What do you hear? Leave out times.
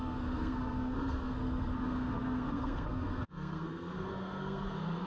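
Jet ski engine running steadily at speed, with water rushing and spraying around the hull.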